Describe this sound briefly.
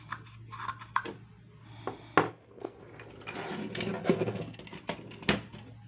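A drill bit in a small metal chuck being twisted by hand into a white plastic cap, giving scattered clicks and scrapes.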